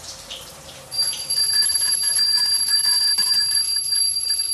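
Food frying in hot oil sizzles quietly. About a second in, a bell starts ringing loudly and continuously, a shrill steady ring that wavers quickly in loudness.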